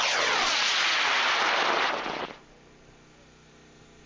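A high-power rocket's J290 motor ignites and blasts the rocket off the pad with a loud rushing hiss. A falling, sweeping tone runs through it as the rocket climbs. The noise stops abruptly about two seconds in as the motor burns out.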